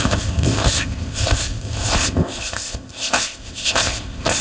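Cardboard trading cards being flipped through by hand, one card sliding over the next: soft rustles and light ticks, with a sharper click near the end.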